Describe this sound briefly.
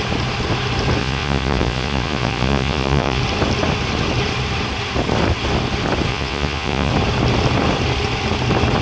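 Steady rush of wind over a bike-mounted camera's microphone at about 45 km/h, with road-bike tyre noise on the tarmac.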